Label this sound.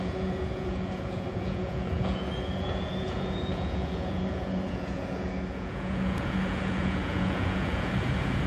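train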